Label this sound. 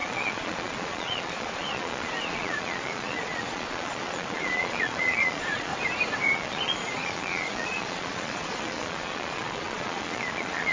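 bird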